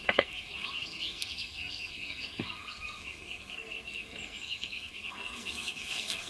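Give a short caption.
A metal fork scrapes and clatters against an enamel bowl while mixing rice.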